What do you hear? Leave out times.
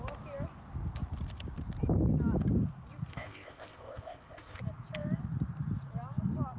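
Ice hockey stick blade clicking and scraping on asphalt during stickhandling, with many sharp irregular clicks over bursts of low rumbling noise.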